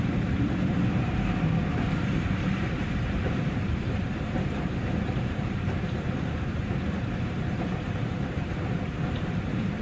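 Steady rain falling: a continuous, even hiss with a deep low rumble underneath.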